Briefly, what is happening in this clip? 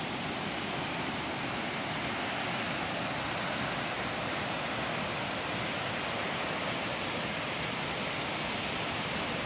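Tortum Waterfall's water falling, a loud, steady rushing that does not let up.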